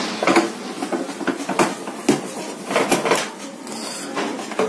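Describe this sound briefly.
Long screwdriver clicking and scraping in the screw holes of a plastic room-heater housing as the casing is unscrewed, with irregular sharp knocks of metal on plastic.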